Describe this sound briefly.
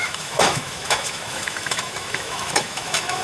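Workbench handling noise: scattered clicks and knocks of the plastic compressor housing being moved and worked on.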